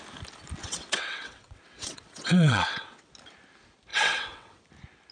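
A person breathing hard close to the microphone: several rushed breaths a few seconds apart, with one voiced sigh that falls in pitch about two and a half seconds in.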